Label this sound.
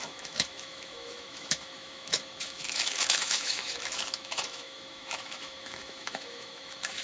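plastic bag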